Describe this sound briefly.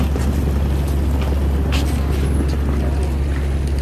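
Steady low rumble of street traffic mixed with wind on the microphone, with faint voices now and then.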